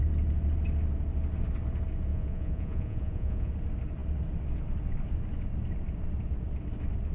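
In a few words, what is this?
vehicle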